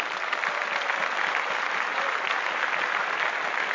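Audience applauding, steady dense clapping that starts right at the beginning.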